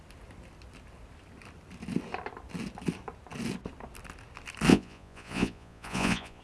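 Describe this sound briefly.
A series of sharp knocks or cuts: a quiet start.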